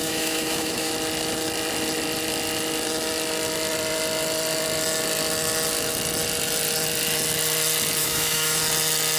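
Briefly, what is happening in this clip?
Helipse HE 300 unmanned helicopter in flight: its 121.6 cc two-stroke engine runs at a steady, even pitch with the main and tail rotors turning.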